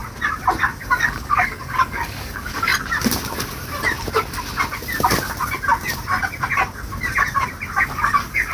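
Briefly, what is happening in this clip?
A large flock of 42-day-old broiler chickens clucking and chirping, many short overlapping calls throughout.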